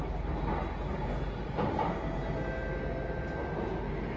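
Singapore MRT train running between stations, heard from inside the carriage: a steady rumble of wheels on rail with a faint whine. There is a brief louder knock about one and a half seconds in.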